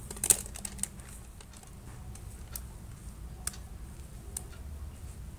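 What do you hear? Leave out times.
Plastic piping bag crinkling, with scattered light clicks and taps as thick coffee topping paste is dropped and scraped into it.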